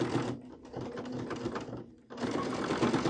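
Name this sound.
sewing machine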